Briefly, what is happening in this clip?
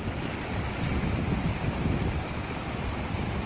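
Shallow river water rushing steadily over a rock ledge, an even hiss.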